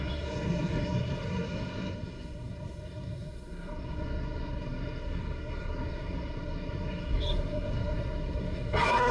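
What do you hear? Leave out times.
Ashok Leyland 12-wheel diesel truck driving, its engine and road noise steady throughout.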